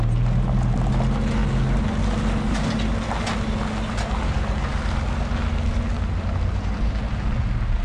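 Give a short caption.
Motor vehicle engine running steadily, with a few faint knocks or rattles.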